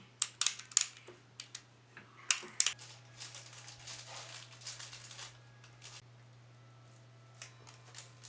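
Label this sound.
electric guitar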